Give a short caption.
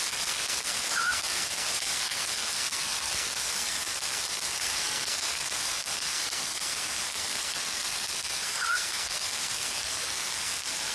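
Steady rain falling on garden foliage.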